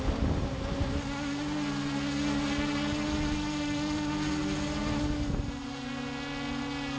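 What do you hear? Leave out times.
Hubsan H501SS quadcopter's four brushless motors and propellers buzzing close to the onboard camera, with wind rumble in the first part.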